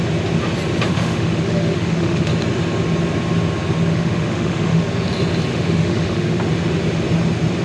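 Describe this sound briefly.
Steady low machine hum, like a fan running, with a few faint clicks.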